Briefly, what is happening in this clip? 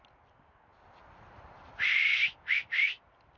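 A person whistling.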